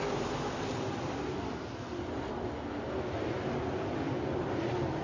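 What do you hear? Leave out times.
A full field of dirt late model race cars accelerating at the green flag, many V8 engines at full throttle together.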